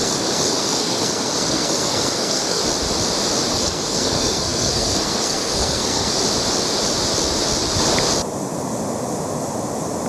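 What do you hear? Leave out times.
Steady rushing of river water pouring over a rocky riffle.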